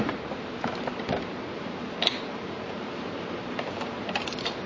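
Scattered plastic clicks and light knocks from hands handling a Greenworks Pro 60V battery chainsaw on a wooden bench, the sharpest click a little over two seconds in and a quick run of clicks near the end, over steady background noise.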